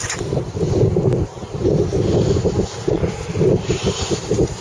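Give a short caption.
Wind buffeting the camera's microphone, a low rumble that gusts up and down unevenly.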